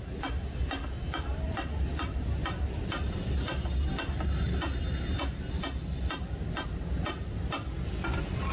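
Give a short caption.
Metal spatulas clacking and chopping on a large flat griddle (tawa) while cooking takatak.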